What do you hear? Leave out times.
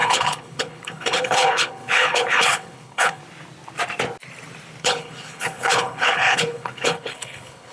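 Firewood logs being pushed into a G-Stove camping wood stove, knocking and scraping against the steel firebox and door in a series of short metallic clanks with a brief ring after each.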